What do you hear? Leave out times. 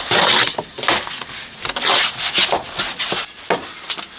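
Turkey gobbling several times.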